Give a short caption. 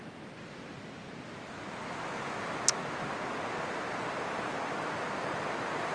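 Sea surf and wind on a shore, a steady wash of noise that fades in and swells louder.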